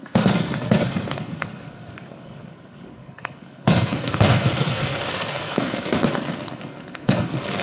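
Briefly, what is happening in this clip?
Aerial firework shells bursting overhead.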